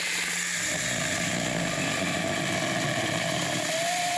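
Saker mini cordless electric chainsaw with a 4-inch bar, running and cutting through a small log. Its motor whine rises slightly in pitch near the end.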